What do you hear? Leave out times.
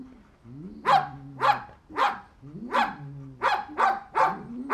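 A Belgian Malinois whining.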